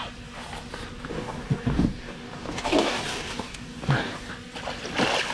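Scattered short splashes and knocks around a fishing kayak as a small hooked snook is fought up to the boat.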